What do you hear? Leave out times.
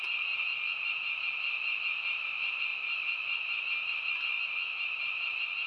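Dense chorus of frogs calling continuously, a steady unbroken drone of calls at a few stacked pitches.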